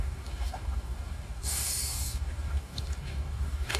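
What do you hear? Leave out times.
A hooked carp being played and netted at the bank.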